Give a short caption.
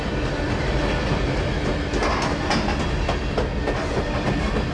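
BNSF freight train's cars rolling past: a steady rumble with irregular clicks and clanks from the wheels on the rails.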